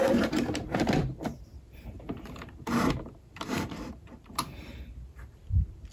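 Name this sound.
toy belt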